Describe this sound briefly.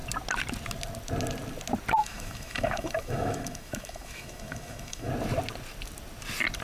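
Underwater sound as a spearfisher swims over a reef.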